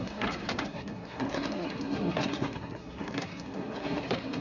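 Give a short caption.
Wind buffeting the microphone on a sailboat's deck, with irregular sharp snaps and rustles from the partly hoisted mainsail flapping loose.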